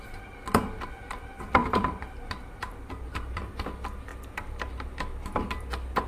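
A hand squeezing and mixing a crumbly flour mixture in a stainless steel bowl, making an uneven run of small clicks and taps against the metal, a few of them louder.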